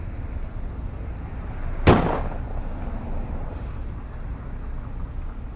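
A single sharp crack about one and a half seconds in, over a steady low outdoor rumble.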